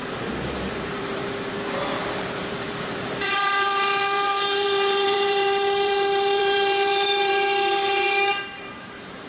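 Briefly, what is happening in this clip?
CNC router spindle whining steadily as its cutter mills a wooden mold, the whine changing pitch and loudness abruptly several times.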